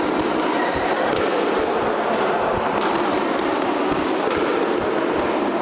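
Busy badminton hall ambience: a steady murmur of many voices with frequent short thuds and sharp taps from play and footsteps on the courts.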